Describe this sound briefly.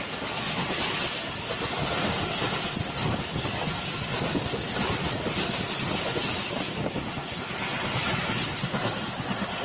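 Passenger train running along the track, heard from an open coach door: steady, loud rumble and rattle of the coach wheels on the rails.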